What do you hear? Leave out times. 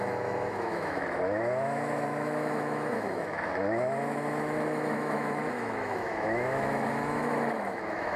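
Stihl FS 55 brush cutter's small two-stroke engine running at high revs as its nylon-line head cuts tall grass.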